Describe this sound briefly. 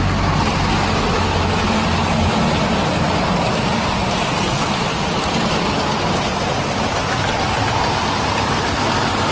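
Hornby OO gauge model trains running around the track: a steady rolling whirr of wheels on rail and small electric motors.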